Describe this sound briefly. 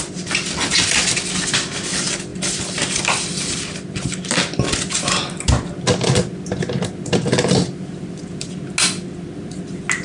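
Irregular rustling and light taps of paper banknotes and a plastic-sleeved cash envelope being handled, as notes are put into a budgeting envelope.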